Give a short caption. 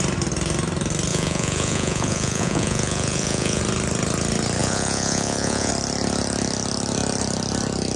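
An engine running steadily.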